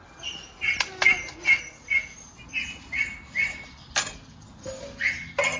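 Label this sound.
bird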